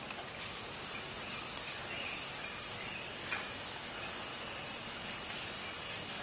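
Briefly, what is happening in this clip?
Steady high-pitched chorus of insects, an unbroken shrill drone.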